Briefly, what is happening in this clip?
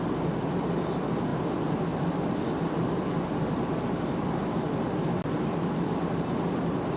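Airliner cabin noise in flight: a loud, steady drone of jet engines and rushing air, with a low hum beneath.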